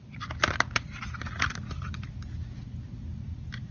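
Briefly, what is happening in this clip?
Plastic CD jewel case and disc being handled.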